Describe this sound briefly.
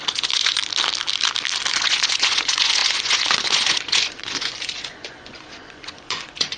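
Clear plastic wrapper crinkling and rustling as hands work it open off a small cardboard toy box. The crackling runs almost without stop.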